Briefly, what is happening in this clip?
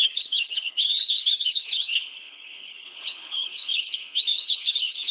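Kecial kuning (Lombok yellow white-eye) singing.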